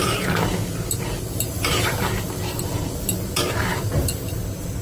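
Metal ladle stirring a simmering chicken curry in a steel kadhai, with a few sharp clinks as it knocks against the pan, over the low hiss of the simmering gravy.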